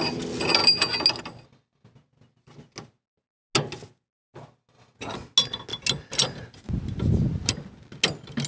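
Hand-fitting a welded steel mower-deck link arm and its fastener onto the tractor's bracket: metal clinks, rattles and clicks, with some ringing at first, a lull in the middle, then more clicking and a low rumble near the end.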